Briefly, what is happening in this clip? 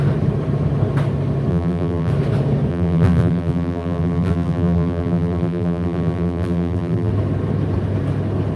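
Indesit IDC8T3 8 kg condenser tumble dryer running mid-cycle, a steady hum of drum and fan.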